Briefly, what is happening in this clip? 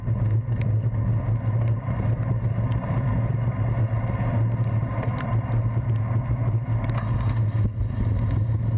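Steady, loud, muffled rumble of a bicycle riding over wet city pavement, picked up by a handlebar-mounted action camera: road vibration and wind noise.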